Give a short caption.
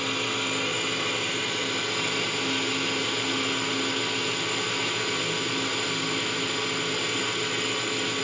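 Milkonn electric cream separator running steadily, its motor and spinning bowl making a constant mechanical hum and whine while it separates warmed milk into cream and skim milk.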